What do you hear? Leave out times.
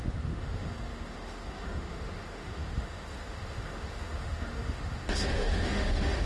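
Uneven low rumbling of wind on the microphone.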